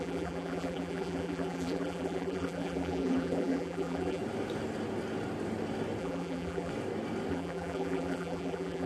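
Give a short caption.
Steady background hum of room noise.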